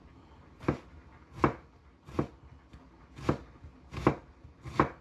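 Large kitchen knife slicing an onion into long strips on a plastic cutting board: six unhurried cuts, about one every three quarters of a second.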